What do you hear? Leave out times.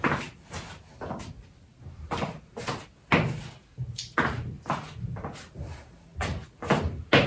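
Footfalls of sandalled feet on a rubber gym floor during a quick stepping-and-kicking cardio exercise.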